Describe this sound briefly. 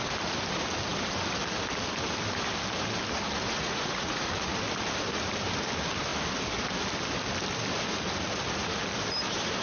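Gentle rain falling steadily: an even hiss with many small scattered drop taps.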